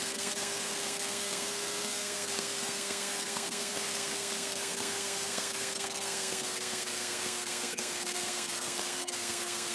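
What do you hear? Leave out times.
Light aircraft engine and propeller at idle, heard as a low hum under heavy static hiss, as through a headset intercom feed. The hum sinks slowly in pitch through the landing and rollout.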